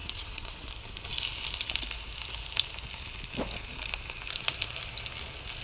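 Prawn-paste fritters frying in a shallow pool of hot oil in a steel wok: a steady high sizzle with a few scattered pops.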